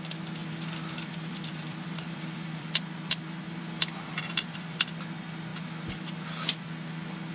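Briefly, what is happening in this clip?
About ten light, sharp clicks and taps of small hard parts being handled during RC car assembly, scattered irregularly over a steady low hum.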